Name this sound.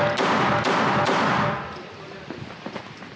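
pistol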